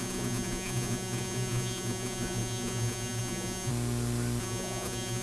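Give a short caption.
Steady low electrical hum with a faint buzz: mains hum on an old broadcast audio line carrying no programme sound.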